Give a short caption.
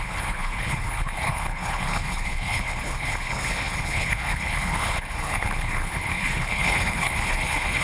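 Steady rush of wind and road noise on a camera mounted low on a Subaru WRX STi's front bumper at track speed, with the car's engine faintly rising and falling in pitch underneath as it accelerates and lifts.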